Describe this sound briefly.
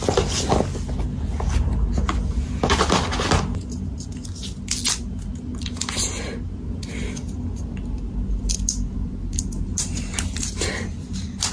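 Hands opening an Apple Watch's cardboard packaging.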